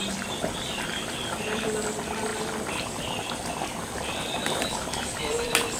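Jackfruit in coconut milk bubbling and simmering in a metal pan while a metal ladle stirs it through the thick sauce, with one sharp clink of metal about five seconds in.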